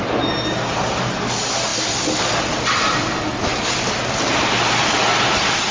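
SanTung PF liquid filling and sealing machine running: a steady machine hum with a hiss that swells several times.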